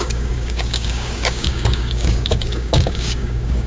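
Irregular light clicks and taps from a shrink-wrapped 2018 Topps Museum Collection card box being handled and set down on a table, with one sharper knock about one and a half seconds in.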